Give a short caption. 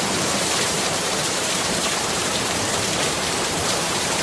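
Steady heavy rain falling.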